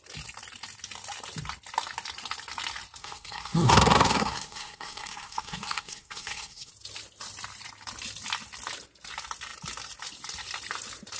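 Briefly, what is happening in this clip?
Water spraying in a steady, hissing jet from a hose held in a horse's mouth, splattering on the horse's chest and the wet ground.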